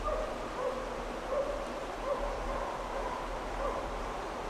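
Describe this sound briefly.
Distant beagle baying on a roe deer's track.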